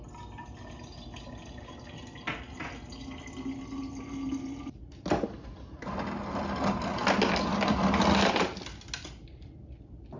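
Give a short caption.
Several light clicks and knocks.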